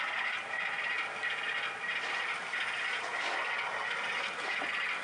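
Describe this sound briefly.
Model diesel locomotive pulling a short string of freight cars along the track: a steady mechanical rattle and scrape of the running gear and wheels on the rails, with a few light clicks.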